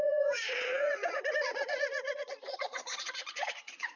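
A toddler girl's long, high-pitched squeal breaks off about half a second in, then turns into quick, repeated giggling laughter.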